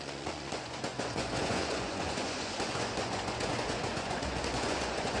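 A string of firecrackers going off in one long, rapid crackling volley of sharp bangs, which stops abruptly near the end.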